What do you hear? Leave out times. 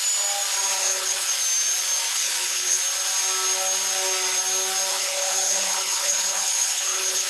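Handheld electric angle grinder running under load against the rusty sheet-steel of a hopper: a steady high motor whine over the scrape of the disc on metal.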